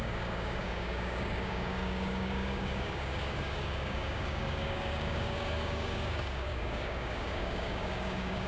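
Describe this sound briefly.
Motorcycle engine running steadily while riding, heard from on board, with wind and road noise. Its pitch rises and falls gently as the speed changes.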